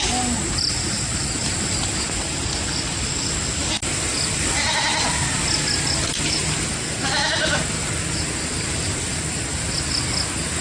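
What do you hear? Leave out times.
Goats bleating, about six separate wavering bleats spread out over the stretch.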